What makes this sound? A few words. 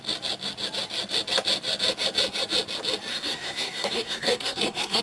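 hand saw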